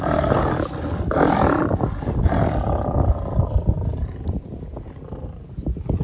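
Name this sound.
big cat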